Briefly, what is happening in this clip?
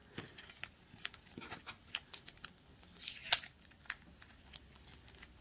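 Hands handling a tape-covered cardboard strip wound with yarn: scattered small crinkles and clicks.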